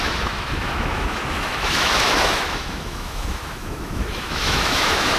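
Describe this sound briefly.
Small surf breaking and washing up the beach in rising waves, with wind buffeting the microphone.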